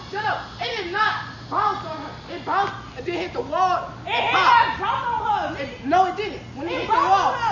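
Young people's voices talking and calling out to each other during play, with no clear words.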